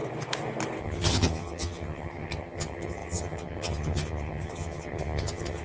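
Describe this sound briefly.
Plastic blister pack and cardboard backing card of a Faber-Castell water brush being handled and pried apart. Irregular clicks, crackles and scrapes of plastic and card.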